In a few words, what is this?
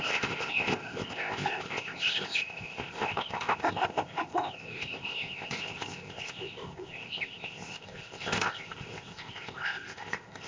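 chicken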